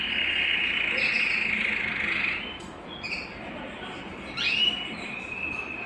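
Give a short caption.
Domestic canary (Belgian canary) singing.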